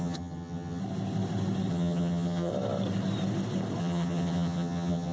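Pickup truck engine running steadily at a fairly even speed, under load during a tow-strap pull on a truck stuck in deep mud.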